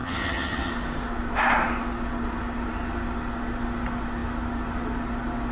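A man sipping from a mug close to the microphone, then a short breath out about a second later, over a faint steady hum.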